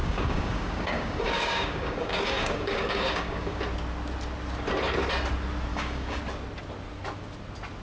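Scattered metallic clinks, knocks and short scraping bursts of tools and heavy parts being handled during tractor wheel work, over a faint steady low hum.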